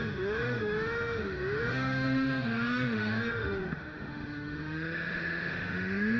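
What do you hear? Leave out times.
Snowmobile engine running as it is ridden. Its pitch rises and falls with the throttle.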